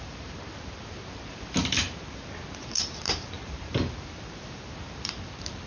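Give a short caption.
Plastic Lego bricks being handled and snapped together by hand: irregular sharp clicks, about ten in all.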